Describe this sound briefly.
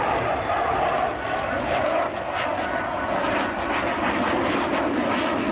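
Lockheed Martin F-35's single Pratt & Whitney F135 turbofan at high power on a display pass.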